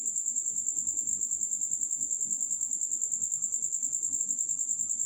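A cricket trilling steadily: one continuous high note in rapid, even pulses.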